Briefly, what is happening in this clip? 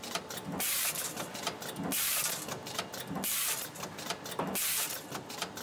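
Automated fork-forming press and its pneumatic feeder running through repeated cycles.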